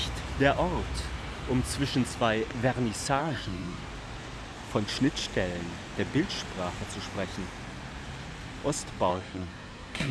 berlin: karl-liebknecht-straße - DOPAL: löschwassereinspeisung (fire water infeed)
poem by hensch
Descriptions Of Places And Landscapes: may 15, 2010
Berlin, Germany, 15 May